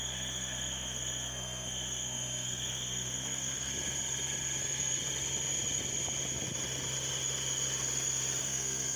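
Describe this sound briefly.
Gator utility vehicle driving along, its motor running steadily with a constant low hum and a high, even whine over it. The title calls it noisy.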